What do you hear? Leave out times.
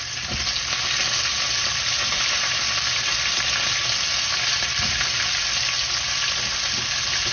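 Onions frying in hot oil with whole spices.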